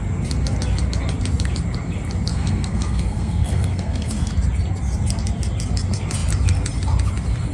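Puppies' claws tapping and scratching on a wire pen and its plastic floor grid: a rapid, irregular run of light clicks over a low steady rumble.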